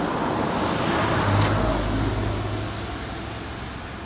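A motor vehicle passing by: engine and road noise swelling to a peak about one and a half seconds in, then fading away.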